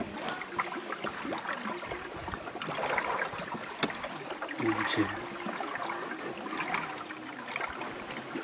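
Paddle strokes dipping and splashing through calm water as a long narrow boat is paddled along, with water lapping around the boat, and one sharp knock about three and a half seconds in.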